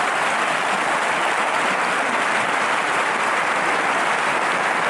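Theatre audience applauding steadily after a punchline.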